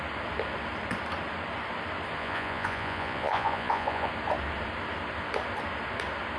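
A hollow plastic toy egg being opened and closed in small hands: light plastic clicks and clatter, sparse at first, with a short flurry a little past halfway through that is the loudest part. A steady background hiss runs underneath.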